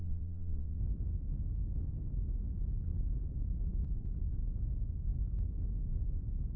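Loud, steady low rumble, with a few faint clicks on top, standing for the heavy ground shaking of a simulated great earthquake.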